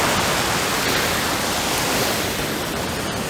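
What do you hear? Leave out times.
Ocean surf breaking over rocks.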